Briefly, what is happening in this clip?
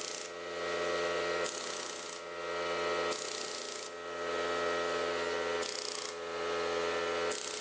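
Pneumatic impact wrench hammering lug nuts down on a truck wheel.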